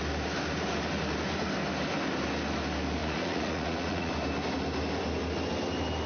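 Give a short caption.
EMD diesel freight locomotives passing close by, their two-stroke engines running hard over the steady rumble and clatter of the train.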